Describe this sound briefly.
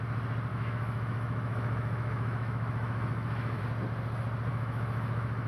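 Steady low drone of a van driving at an even speed, engine and road noise heard from inside the cabin.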